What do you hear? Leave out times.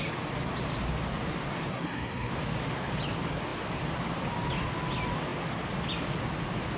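Outdoor nature ambience.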